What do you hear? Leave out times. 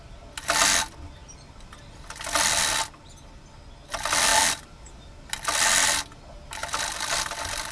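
Electric sewing machine stitching a curved seam around two layered fabric circles.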